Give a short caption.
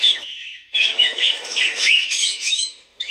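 Cockatiels chirping in a steady stream of short, high chirps and calls.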